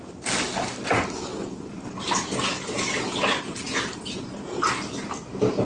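Close-miked wet eating sounds of a person chewing a mouthful of fufu with egusi soup: a loud sharp smack about a second in, then soft, irregular lip smacks and chewing clicks.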